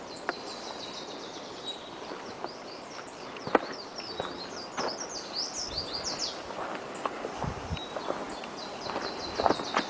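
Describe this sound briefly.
Small birds singing quick runs of high, chattering notes.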